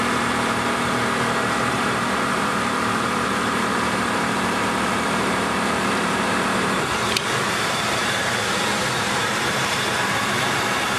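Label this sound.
car engine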